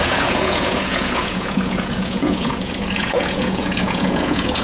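Water pouring and splashing into a stainless steel kitchen sink as a saucepan of cooked rice is drained, with a few light knocks of the pot.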